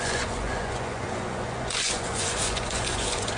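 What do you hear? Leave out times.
Paper rustling as the pages of a handmade paper journal are handled and turned.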